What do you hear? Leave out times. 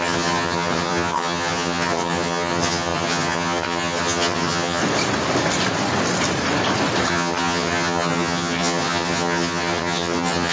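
Steady rain falling.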